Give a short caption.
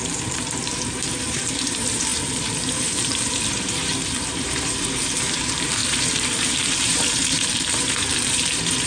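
Pork, kimchi and spring onions sizzling steadily as they stir-fry in a nonstick frying pan, with occasional short clicks and scrapes as a wooden spatula stirs them.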